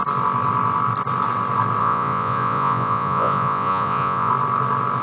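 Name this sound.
mouse click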